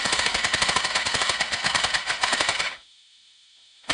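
3D-printed compressed-air engine with a BB-ball valve running on 60 psi, giving a rapid clatter of air puffs. About three seconds in it stops suddenly, and near the end a flick of the flywheel by hand sets it running again.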